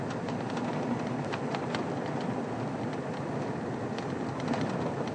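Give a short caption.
Safari vehicle driving on a rough dirt track: steady engine and road noise, with frequent small rattles and knocks from the bumpy ride.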